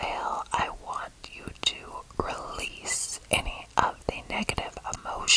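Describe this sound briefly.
Close-miked, unintelligible ASMR whispering in short broken phrases.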